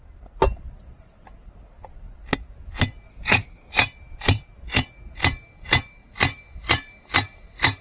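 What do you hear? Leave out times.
Hammer blows on a steel punch held against the metal collar of a wooden pharsa handle.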